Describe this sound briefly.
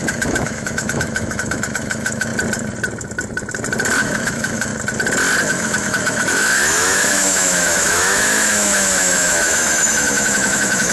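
Babetta 210 moped's single-cylinder two-stroke engine, fitted with a shortened exhaust, revved loudly up and down again and again.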